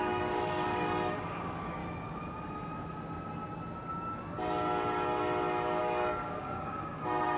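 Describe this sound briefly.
Diesel locomotive's multi-chime air horn blowing a series of long blasts with short breaks, sounded for a grade crossing. Under it, a Federal Q mechanical siren on a fire engine wails, its pitch slowly rising and falling.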